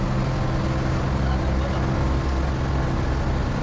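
Outrigger boat's engine running steadily under way, a constant low drone with the wash of water and wind over it.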